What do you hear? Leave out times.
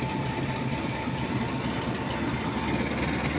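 Diesel engine of a GE CC 201 locomotive (a V12 diesel-electric) running under load as the train pulls away, passing close by with a steady low drone.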